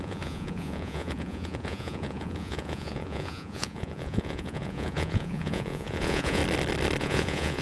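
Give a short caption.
Steady wind and road noise from a vehicle climbing a winding mountain road at about 35 km/h.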